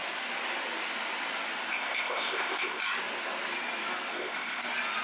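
Eating ramen noodles with chopsticks: a few light clicks of chopsticks against the bowl and one short airy burst from the eater about two and a half seconds in, over a steady background hiss.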